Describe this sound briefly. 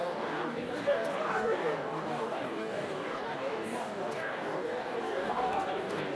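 Chatter of many people talking at once, a steady murmur of overlapping voices with scattered faint clicks.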